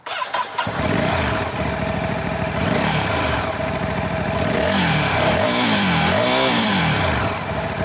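Ducati Scrambler 1100 Tribute Pro's air-cooled 1079 cc L-twin starting, catching about a second in and idling through its stacked twin silencers with a deep, bassy exhaust note. Then three quick throttle blips rise and fall in pitch before it settles back to idle.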